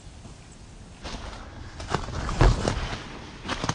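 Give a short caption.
Footsteps on a dirt trail strewn with dry leaves.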